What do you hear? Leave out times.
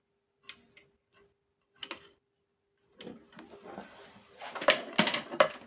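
Hand-work noise from wiring a plastic modular switch board: pliers clicking and snipping on 1.5 mm insulated copper wire, and the plastic board and its terminals rattling and clicking as the wire is handled. The sounds come in irregular bursts of clicks and rattles with quiet gaps between.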